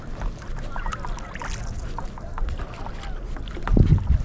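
Water lapping and splashing around a stand-up paddle board as it is paddled, with small drips and splashes throughout and a low thump about three and a half seconds in.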